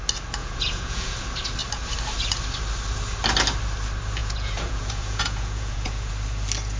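Kitchen handling sounds: light clicks and taps of wooden chopsticks against a frying pan and a plastic bento box, the most at about three and a half seconds in, over a steady hiss and low hum.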